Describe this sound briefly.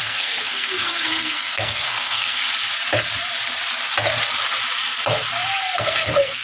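Diced turkey meat frying in a pan under a glass lid, a steady sizzling hiss with scattered pops and clicks.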